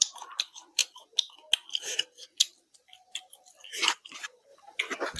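Close-miked chewing of a mouthful of food, with quick wet clicks and smacks of the lips and mouth, and a couple of louder noisy bursts in the second half.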